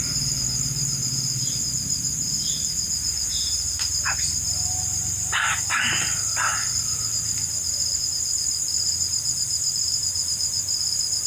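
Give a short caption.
Insects chirping in a faint, steady, high trill.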